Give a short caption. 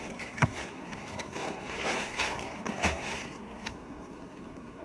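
Footsteps rustling and crunching through dry leaf litter, in irregular short bursts with a couple of sharp snaps of twigs, over a faint steady low hum.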